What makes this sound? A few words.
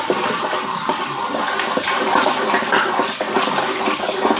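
dal churner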